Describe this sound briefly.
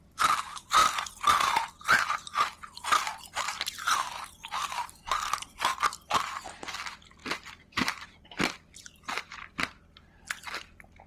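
Pink rock candy (crystallised sugar on a stick) bitten and crunched close to the microphone.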